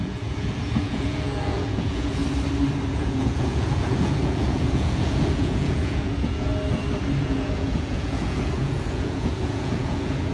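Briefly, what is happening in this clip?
Sydney Trains Tangara electric multiple unit passing through the station without stopping: a steady rumble of wheels on rail with a low hum.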